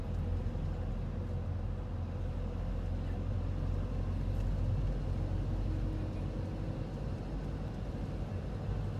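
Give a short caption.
A bus's engine and tyre noise heard from inside the cabin while driving.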